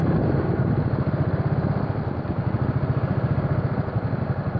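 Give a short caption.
Trials motorcycle engine running at low revs with a steady chug of firing pulses.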